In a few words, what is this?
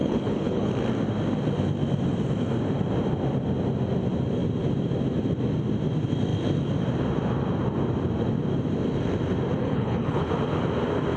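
pit bike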